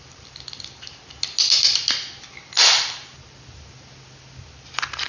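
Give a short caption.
Small plastic cosmetic containers being handled and opened by hand: scattered clicks, taps and rustles.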